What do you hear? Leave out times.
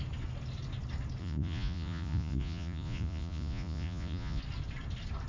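Seasoning shaken from a shaker container over raw fish fillets in a metal tray: a faint hiss with a few light taps and knocks.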